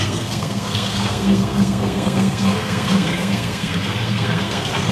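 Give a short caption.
Steady rush of running liquid with a low hum underneath.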